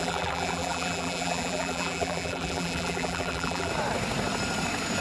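Mi-2 helicopter close by, hovering low and settling to land: the rapid chop of its main rotor over the steady whine of its twin turbine engines.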